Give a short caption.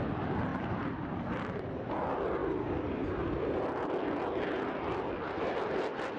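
A USAF F-35A Lightning II's single jet engine at high display power: a loud, continuous roar that shifts in tone as the jet passes and turns overhead.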